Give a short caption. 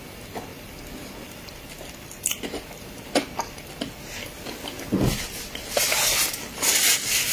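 Chewing and crunching of crisp fried akara (bean fritters).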